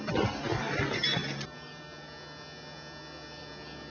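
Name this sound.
hum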